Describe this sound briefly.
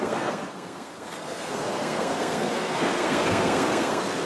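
Sea surf.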